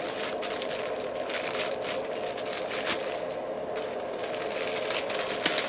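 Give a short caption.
Clear plastic bag crinkling and rustling as an LED video light panel is pulled out of it.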